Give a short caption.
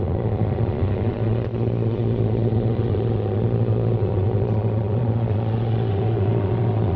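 Two HŽ series 2062 diesel-electric locomotives working hard under load as they haul a heavy freight train uphill. The engines run with a steady drone and grow gradually louder as the train approaches.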